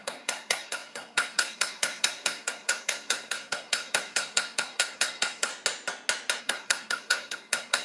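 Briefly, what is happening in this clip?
Chipping hammer knocking slag off fresh 7018 stick-weld beads on a steel plate: a short run of sharp metal taps.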